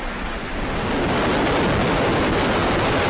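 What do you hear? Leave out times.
Rocket engine firing on a static test stand.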